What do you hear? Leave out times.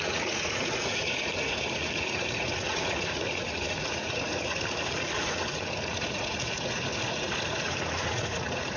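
Water gushing steadily from a top-loading washing machine's fill inlet into the drum as the tub fills, splashing onto the water already in it. A detergent cap is held in the falling stream.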